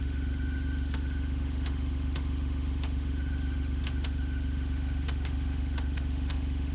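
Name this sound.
utility vehicle engine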